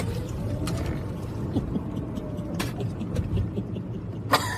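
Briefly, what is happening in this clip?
Steady low road and tyre hum inside a moving car's cabin, with a few light clicks and rustles.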